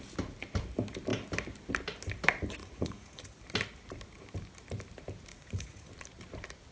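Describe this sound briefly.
Silicone spatula stirring clear glue mixed with glitter glue in a glass bowl: faint, irregular sticky squishes and small clicks.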